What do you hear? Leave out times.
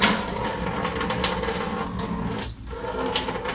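Washer fluid gushing out of a disconnected rubber supply hose at the bottom of a full windshield washer tank and splashing into a plastic bucket, as a steady noisy rush.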